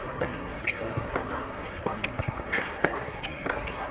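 A tennis ball bounced again and again on a hard court, a string of sharp taps about two a second, as a player prepares to serve. Faint voices sound in the background.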